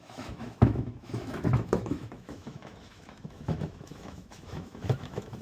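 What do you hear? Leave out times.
Knocks, rustling and footsteps as junk is handled and carried out by hand.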